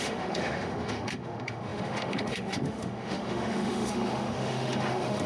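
Scattered sharp clicks and ticks of a door-latch cable end being worked loose from its clip on a Ford E150 van's rear door latch, over a steady low hum.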